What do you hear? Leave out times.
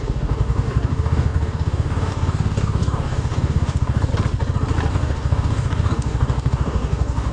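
Royal Enfield Classic 350's single-cylinder engine running steadily as the bike is ridden, a deep even exhaust beat with occasional light knocks and clatter.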